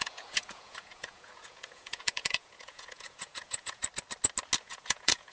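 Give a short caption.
Clicks, taps and light knocks of tools and small parts being handled while working on a kids' trike wheel.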